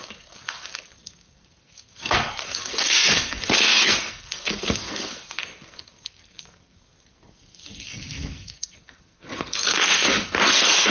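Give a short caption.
Hands squeezing, stretching and folding a large lump of red slime mixed with clay.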